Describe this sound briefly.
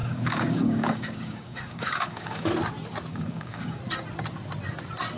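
Steel differential gears and cross shaft clinking and knocking together as they are handled and fitted by hand into the differential case: a scatter of sharp metallic clinks.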